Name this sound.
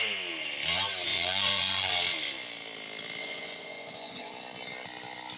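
chainsaw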